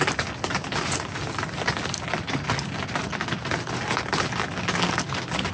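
Rain pattering on the tent fabric, heard from inside as a steady hiss with many irregular drop ticks.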